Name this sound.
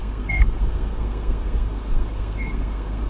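background noise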